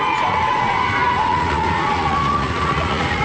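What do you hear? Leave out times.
Children on a moving fairground dragon-train ride shouting and screaming with long, wavering cries over the ride's steady, loud rumble.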